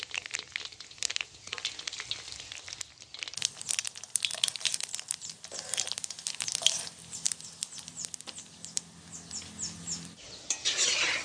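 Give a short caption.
Sesame-coated dough balls deep-frying in hot oil in a metal pan, with crackling and a metal slotted spoon clinking and scraping against the pan.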